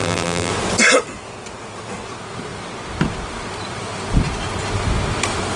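A person coughs once, sharply, about a second in, over the buzzing of honeybees crowding a lifted brood frame. The colony has a queen that cannot lay worker eggs, and such a hive buzzes differently, by the keeper's account. Two soft knocks follow as the wooden frame is lowered back into the hive box.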